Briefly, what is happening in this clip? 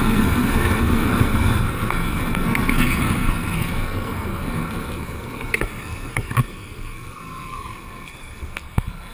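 Urethane skate wheels rolling fast on asphalt under a lying-down downhill rider, with wind rushing over the helmet camera and scattered sharp clacks over road bumps.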